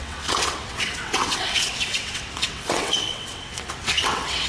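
Tennis ball knocks during play: a handful of sharp, separate impacts of ball on racket or court, a second or more apart, with a short high squeak just after the knock about three seconds in.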